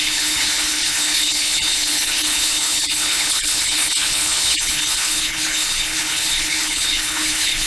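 Drill running steadily, spinning a sanding disc that wet-sands a scratched, hazy plastic motorcycle windscreen: a constant motor hum under the hiss of the abrasive rubbing on the plastic, with a few light clicks near the middle.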